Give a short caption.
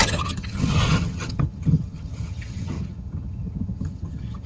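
Oil dipstick being pushed back into the engine's filler tube.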